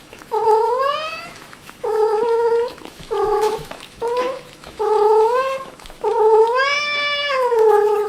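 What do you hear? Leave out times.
Cat meowing over and over, about ten meows of varying length.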